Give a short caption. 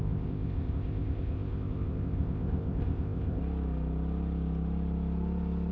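Side-by-side UTV engine running steadily, its pitch rising and falling a little with throttle.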